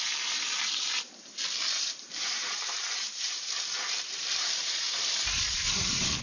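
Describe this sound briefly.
A water spray rushing and splashing against a farm crop sprayer as it is rinsed off.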